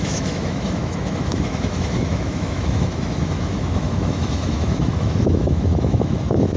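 Steady low rumble of a cargo ship's engine working as it manoeuvres in harbour, with wind buffeting the microphone in gusts that grow stronger near the end.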